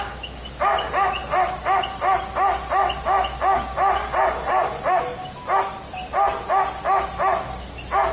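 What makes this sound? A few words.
dog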